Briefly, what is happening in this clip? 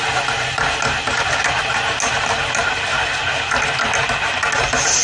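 Metal teaspoon clinking against the inside of a ceramic mug while stirring coffee: a run of light, irregular clinks.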